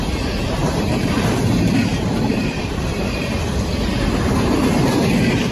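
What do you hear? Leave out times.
Empty coal cars of a CSX freight train rolling past close by: a steady rumble and rattle of steel wheels on the rail with clickety-clack as the wheel sets cross the joints.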